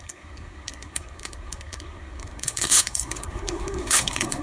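Clear plastic packaging of a nail sticker pack being handled and pulled open: light crackling, then two loud crinkling, tearing rustles about three and four seconds in.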